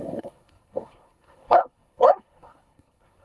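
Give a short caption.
Dog barking right at the microphone.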